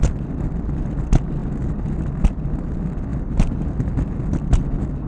Commonwealth Avenue, Boston, MA, USA - USA Luggage Bag Drag 3
Recorded as part of the 'Put The Needle On The Record' project by Laurence Colbert in 2019.